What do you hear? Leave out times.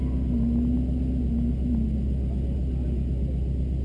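Car engines idling with a deep, steady rumble.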